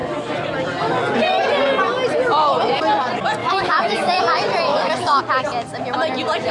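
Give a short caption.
Many voices talking at once in a large, crowded room: dense, overlapping chatter with no single voice standing out.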